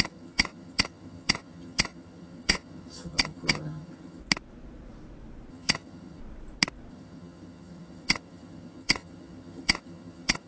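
Computer mouse clicking: about sixteen sharp single clicks at irregular intervals, as shapes are selected and colour sliders adjusted in a design program.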